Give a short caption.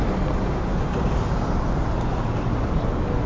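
Honda Click 125 scooter on the move: a steady, even rush of engine, road and wind noise.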